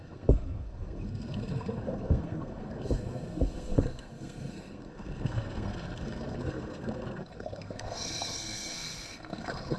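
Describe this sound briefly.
Scuba regulator breathing underwater.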